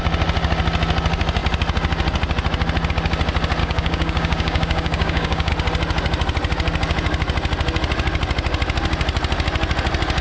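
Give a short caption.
Eicher 241 tractor's single-cylinder air-cooled diesel engine running steadily under load with a fast, even beat, pulling a tined cultivator through the soil.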